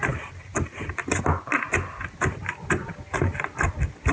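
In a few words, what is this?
slime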